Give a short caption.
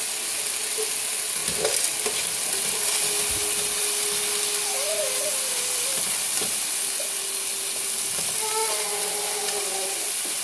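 Dry popcorn kernels being stirred with a spatula in a hot nonstick frying pan without oil, the kernels rattling and scraping over the pan under a steady sizzling hiss, with a couple of sharp knocks of the spatula on the pan.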